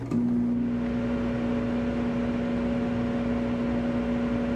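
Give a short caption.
Over-the-range microwave oven started from its keypad: a short beep.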